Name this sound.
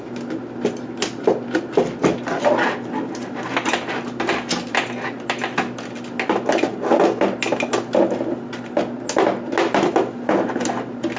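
laptop parts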